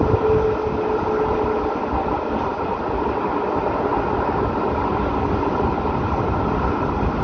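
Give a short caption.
Steady hum of road traffic heard from a high window.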